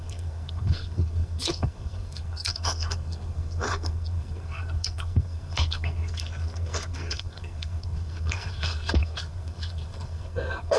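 Close-up mouth sounds of a person chewing spicy instant noodles, with scattered small clicks from the chopsticks, over a steady low hum.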